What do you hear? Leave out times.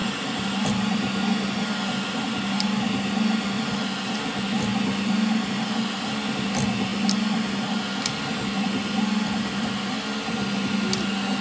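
BCN3D xBot FDM 3D printer running a print: a steady hum of its stepper motors and fans, with a repeating pattern of short tones as the print head moves back and forth.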